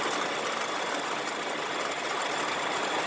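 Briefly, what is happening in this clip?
Park Industries Fastback edge polisher running: a loud, steady machine noise from its gear motors and spinning brush and polishing heads, with a constant high whine over it.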